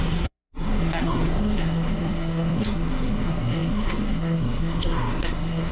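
Scattered light clinks of dishes and utensils over a steady hum, after a brief cut to silence about half a second in.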